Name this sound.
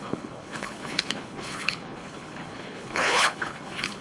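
zipper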